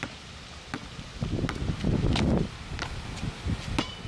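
A basketball being dribbled on an asphalt court: sharp single smacks of the ball hitting the ground, roughly one a second, with a stretch of low rumbling noise in the middle.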